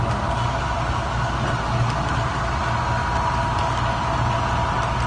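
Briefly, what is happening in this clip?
HO scale model freight train running, empty hopper cars rolling along the track with a steady rumble and low hum, and a steady high whine.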